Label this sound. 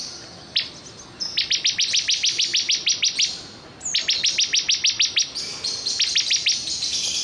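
prinia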